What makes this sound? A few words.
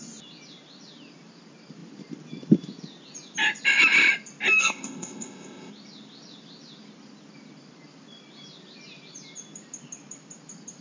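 rooster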